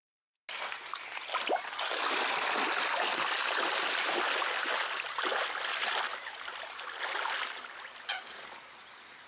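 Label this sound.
water splashing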